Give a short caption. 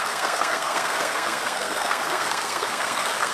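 Steady rushing of flowing water, like a stream running over stones, with an even level throughout.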